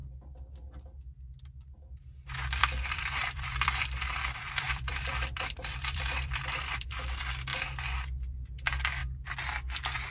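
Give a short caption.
Hand-cranked coffee grinder grinding coffee beans.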